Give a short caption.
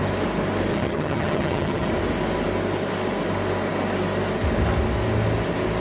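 Airbrush spraying clear gloss lacquer: a steady hiss of air and paint, broken by many short dips in the highest hiss, over a steady low hum.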